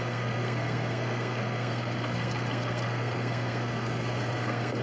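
Steady low hum with hiss. From about two seconds in, faint scratchy strokes of a paintbrush on the boat's wooden interior, with one small knock near the end.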